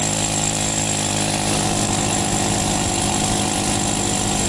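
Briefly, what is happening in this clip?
Pneumatic air chisel running continuously, a loud steady rapid hammering buzz.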